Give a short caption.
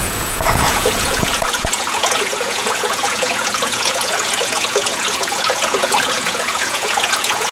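Water trickling and gurgling, a fine steady patter of small drips and splashes.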